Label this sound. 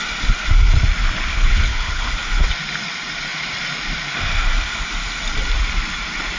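wind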